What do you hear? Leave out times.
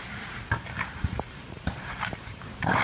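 A hand kneading and squeezing a moist homemade fish-bait mix of chopped leaves, cold rice and bran in a metal basin.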